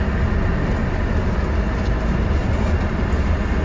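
Steady low rumble of a Jeep Meridian SUV's diesel engine and tyres, heard inside the cabin as it moves slowly.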